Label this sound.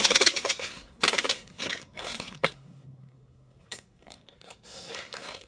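jelly beans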